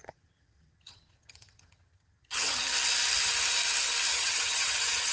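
A clunk of a part being set down, a few light clicks, then a loud steady hiss of pressurised gas spraying, starting about two seconds in and held for about four seconds.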